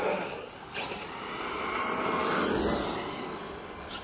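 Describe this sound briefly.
Traxxas brushless electric RC monster truck driving on pavement.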